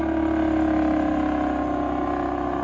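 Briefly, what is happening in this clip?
A four-wheel-drive ute's engine revving hard under load as it drives out of thick mud towing a camper trailer, its pitch wavering as it works, with a noise that the driver flags as newly developed.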